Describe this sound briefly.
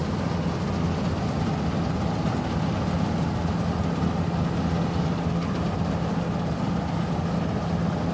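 New Holland combine harvester running steadily as it cuts and threshes wheat: a constant deep engine drone under a dense, even mechanical noise from the working machine.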